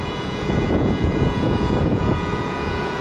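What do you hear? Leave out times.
Jet airliner engines running: a steady rumble under a high whine of several held tones.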